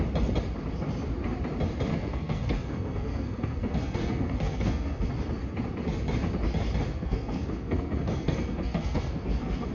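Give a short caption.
A JR Freight container train of Koki container wagons rolling past at steady speed, its wheels clacking in a rhythm over the rail joints over a continuous rumble.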